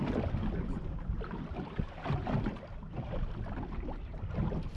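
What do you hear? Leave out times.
Wind buffeting the microphone over the sound of a small boat on the water, with scattered knocks.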